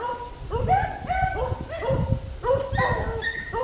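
A pack of beagles baying on a rabbit's trail: several dogs giving short, rising bay calls that overlap one another, several a second, without a break.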